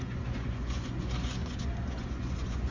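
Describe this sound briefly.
A steady low background rumble, with scattered light crackles and clicks as fries and a red paper fry carton are handled and eaten.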